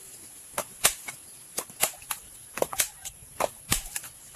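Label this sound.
bolo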